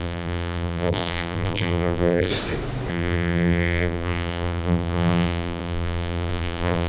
Ascolto il tuo cuore, città. I listen to your heart, city. Several chapters **SCROLL DOWN FOR ALL RECORDINGS** - “Posting postcard and market shopping at the time of covid19” Soundwalk
“Posting postcard and market shopping at the time of covid19” Soundwalk
Chapter LXX of Ascolto il tuo cuore, città. I listen to your heart, city.
Friday May 8th 2020. Walking to mailbox to post postcard and shopping in outdoor market Piazza Madama Cristina, fifty nine days (but fifth day of Phase 2) of emergency disposition due to the epidemic of COVID19.
Start at 1:45 p.m. end at 2:17 p.m. duration of recording 32’27”
The entire path is associated with a synchronized GPS track recorded in the (kml, gpx, kmz) files downloadable here: